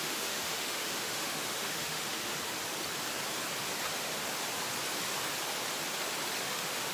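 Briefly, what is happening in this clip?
Fast-flowing rocky stream rushing, a steady even hiss of water that fades a little as it goes on.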